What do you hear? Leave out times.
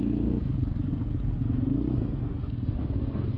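Sport quad (ATV) engine running as it is ridden over a rocky dirt track, its note rising and falling with the throttle.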